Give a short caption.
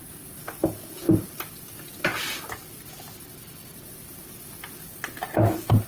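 Scattered knocks and clicks of a small electric motor, its wires and tools being handled and set down on a wooden workbench.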